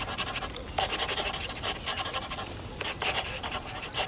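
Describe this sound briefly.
Pencil sketching on paper.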